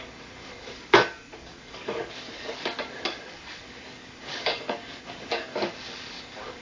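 Metal folding chair being moved and sat on: a sharp clack about half a second in, then a run of lighter knocks and rattles.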